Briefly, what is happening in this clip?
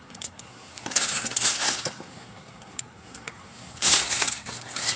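Aluminium foil crinkling and rustling in three bursts as a foil food parcel is handled, with a few light clicks in between.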